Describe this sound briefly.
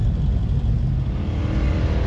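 Car engines running, with several revs where the engine note climbs in pitch.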